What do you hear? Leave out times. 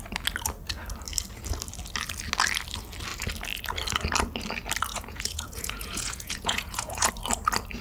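A person chewing close to the microphone, with crisp crunching bites and quick clicks throughout.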